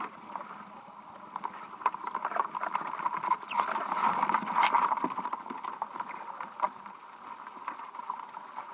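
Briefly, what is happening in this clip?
Water rushing and splashing against the hull of a Ridas 26 sailboat driving hard through waves, with wind buffeting the onboard camera.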